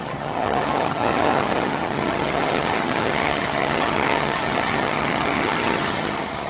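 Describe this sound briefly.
LNER Class 800 Azuma train passing through the station.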